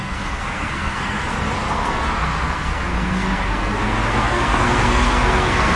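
Street traffic: a motor vehicle drawing nearer over a low rumble, growing steadily louder.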